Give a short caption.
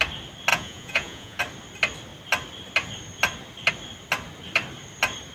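Scientific brand pendulum wall clock ticking faintly and steadily.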